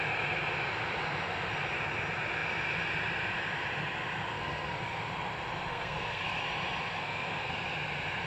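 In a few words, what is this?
jet engine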